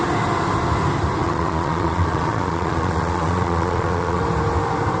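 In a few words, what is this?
fire truck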